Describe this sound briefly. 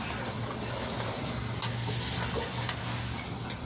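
Newspaper crinkling faintly under reticulated pythons' bodies as they shift on it.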